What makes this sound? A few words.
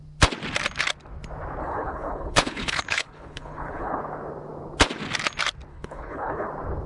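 rifle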